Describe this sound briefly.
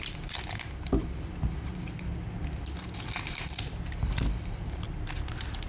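Foil trading-card booster pack being torn open and crinkled by hand, in several spells of sharp crackles.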